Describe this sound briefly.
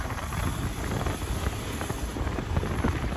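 Wind buffeting the microphone through an open car window while driving, over the car's road noise.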